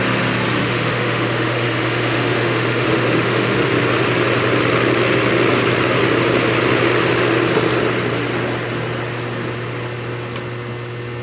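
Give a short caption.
Antique Eck Hurricane electric fan with brass blades spinning up and running.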